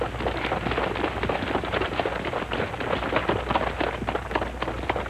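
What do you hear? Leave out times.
Hurried footsteps and shuffling on wet pavement, an irregular patter of many steps over a steady low hum.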